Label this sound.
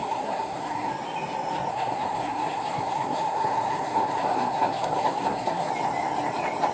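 hair dryer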